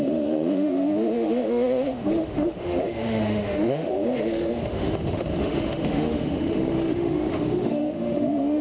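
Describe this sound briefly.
1997 TM Racing 250 Cross single-cylinder two-stroke motocross engine heard onboard under hard riding, revving up and dropping back over and over as the rider works the throttle and gears.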